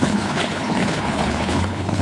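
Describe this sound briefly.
Distilled water boiling hard in a small electrically heated steam generator running at about 800 watts: a dense crackling and popping over a steam hiss.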